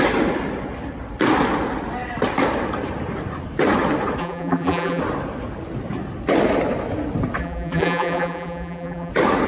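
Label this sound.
tennis ball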